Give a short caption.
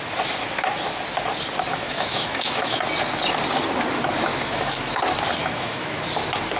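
Ratchet spanner clicking in short bursts with pauses as the bolts on a Hayter Harrier 56 mower's plastic engine cover are undone, with sharp metal clicks and knocks.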